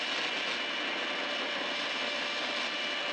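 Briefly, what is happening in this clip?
Shortwave static hiss from a Tecsun portable radio as it is tuned up through the 49-metre band between stations, with faint steady whistling tones in the noise.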